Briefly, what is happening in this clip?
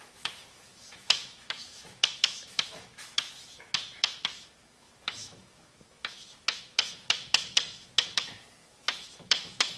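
Chalk writing on a blackboard: runs of quick, sharp taps and short strokes as symbols are written, with brief pauses between runs.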